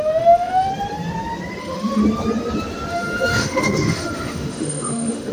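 Proterra Catalyst E2 electric bus's traction motor whining as the bus accelerates, the whine rising steadily in pitch. About three and a half seconds in the pitch dips and then climbs again as the Eaton two-speed transmission changes gear. Road rumble runs underneath.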